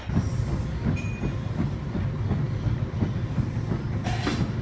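Steady low rumble of gym room noise, with a short burst of noise about four and a half seconds in.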